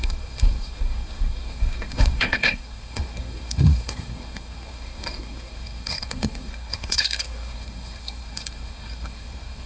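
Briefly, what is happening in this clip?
Scissors snipping thin sheet metal, a series of short sharp metallic clicks and crunches coming in irregular clusters with pauses between cuts.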